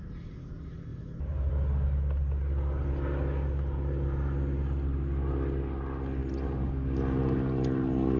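A steady engine hum starts abruptly about one and a half seconds in and grows louder toward the end.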